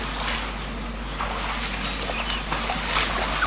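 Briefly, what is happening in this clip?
African elephant calf wading in a muddy waterhole.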